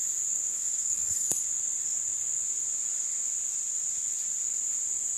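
A steady, high-pitched insect chorus that never breaks, with one faint click about a second in.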